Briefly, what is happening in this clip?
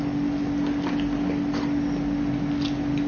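Close-miked eating sounds: fingers working through fried rice on a metal tray and chewing.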